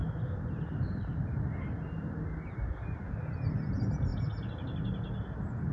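Steady low rumble of an aircraft flying high overhead, with birds chirping and calling throughout.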